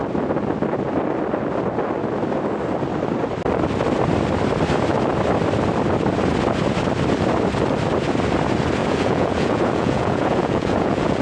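Strong wind buffeting the microphone over water rushing and spraying past the hull of a small multihull sailboat moving fast. The noise grows louder and rougher about three and a half seconds in.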